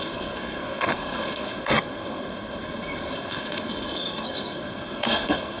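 A Korean traditional bow loosing an arrow: one sharp snap of the string about five seconds in, after a couple of fainter clicks.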